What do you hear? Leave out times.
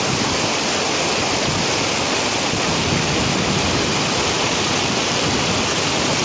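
Steady rushing of water over rocks.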